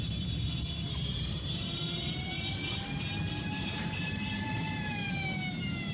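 A parade of motorcycles riding slowly past, engines running in a low steady rumble. A pitched whine rises over the first half and falls away near the end.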